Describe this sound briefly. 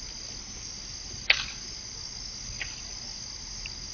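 A night insect chorus makes a steady high trill, broken by scattered sharp, short crackles and clicks.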